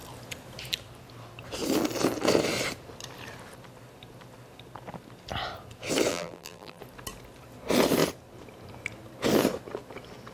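A person slurping noodles from a bowl held to the mouth: four loud slurps, the first about a second long and the rest shorter, with quieter chewing between them.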